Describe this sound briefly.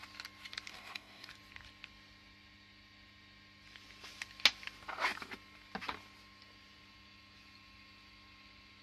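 Clear plastic packaging bags crinkling and small parts clicking as scooter variator parts (roller weights, a sleeve, a ramp plate) are handled, in two spells.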